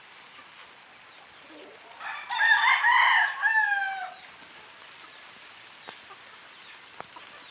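A game rooster crowing once, about two and a half seconds in, for about two seconds, ending on a long falling note.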